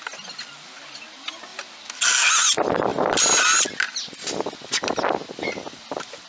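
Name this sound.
cordless drill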